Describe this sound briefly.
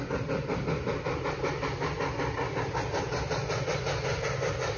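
2-8-0 steam locomotive No. 3716 working hard up a 2.2% grade, its exhaust beating in a rapid, even rhythm with steam hiss.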